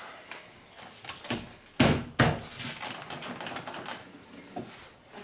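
BMW E46 door trim panel being pressed onto the door by hand, its plastic retaining clips snapping into place: a few sharp clicks and knocks, the loudest two about two seconds in and half a second apart, with lighter tapping between.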